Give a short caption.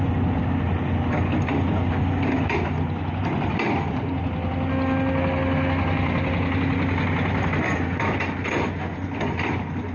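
SANY SY220 long-reach hydraulic excavator's diesel engine running under working load, a steady drone whose tone steps up and down as the hydraulics are worked. Short knocks and clatters come at intervals through it.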